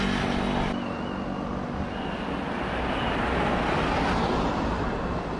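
Road traffic: a low engine hum at the start, then a passing van whose tyre and engine noise swells to a peak about three and a half seconds in and fades away.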